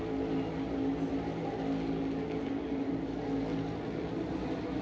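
A pack of NASCAR Cup Series stock cars running together, their V8 engines making a loud, steady drone.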